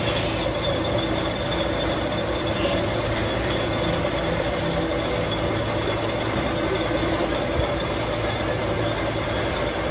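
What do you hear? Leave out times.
Steady machine-shop noise from metalworking on the boom pin: a machine running continuously with a low hum and a thin high whine, never stopping.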